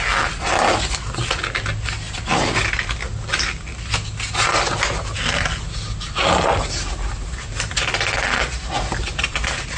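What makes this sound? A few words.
book pages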